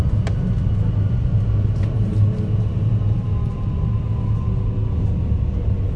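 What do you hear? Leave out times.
JR West 521-series electric train running, its Mitsubishi IGBT inverter and traction motors whining over a steady low rumble of wheels on rail, with a few sharp clicks.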